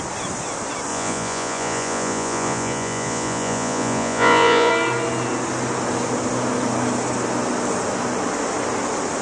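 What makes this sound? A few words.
train horn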